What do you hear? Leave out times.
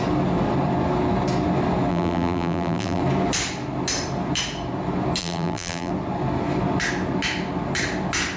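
Hand hammer striking a steel punch held on red-hot flat bar over an anvil, driving a hole through the hot iron. A few spaced blows come first.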